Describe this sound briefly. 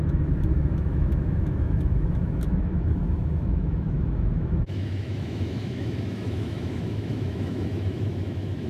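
Road and engine noise inside a moving car's cabin at highway speed: a steady low rumble with tyre hiss.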